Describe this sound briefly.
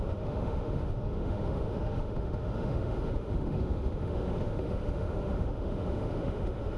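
Yamaha F1ZR's single-cylinder two-stroke engine heard from the bike while riding.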